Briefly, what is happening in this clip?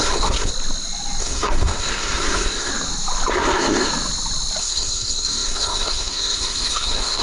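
Stream water splashing and sloshing in irregular bursts as a hooked brown trout is played toward the net.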